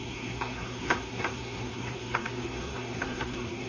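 Steady mains hum from a tube tester, with irregular small clicks as its switches are worked during a short test on a 6AV6 tube.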